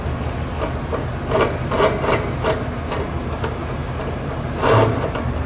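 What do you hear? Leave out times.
Hand handling a fitting on a stainless steel mixer feed chute: a run of light metallic clicks.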